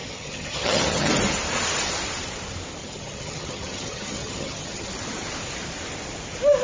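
Two people jumping into a swimming pool: a loud splash about half a second in, then water sloshing as it dies away over a second or so, over a steady hiss. A short vocal shout near the end.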